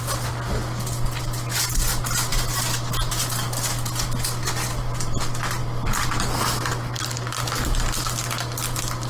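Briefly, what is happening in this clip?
Off-camera handling noises: irregular crinkling and rustling with quick clicks, like plastic being handled or keys being tapped, over a steady low hum.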